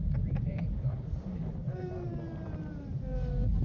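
Steady low rumble of a tour boat's engine under way, mixed with wind buffeting the microphone, which swells near the end. A few light handling clicks come in the first second.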